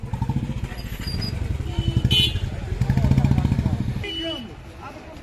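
Motorcycle engine running close by, growing louder toward about three to four seconds in and then dropping away. A short horn toot sounds about two seconds in, and people talk in the street.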